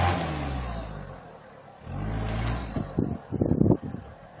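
Mitsubishi Pajero 2 engine pulling the 4x4 up a muddy slope. Its note fades about a second in and picks up again about two seconds in. Near the end comes a cluster of loud, sharp thumps and crackles.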